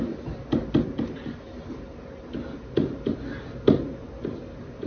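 Pen tapping and drawing on an interactive whiteboard as numbers and symbols are written: a string of light, irregular taps, the sharpest about three and four seconds in.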